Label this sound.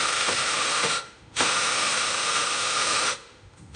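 impact wrench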